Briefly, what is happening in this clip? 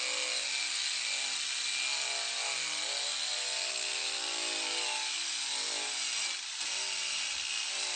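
Eastwood Contour SCT drum sander running continuously against bare sheet steel, its motor pitch wavering as the abrasive drum scuffs and cleans up the ground-down weld seams of a car's quarter panel.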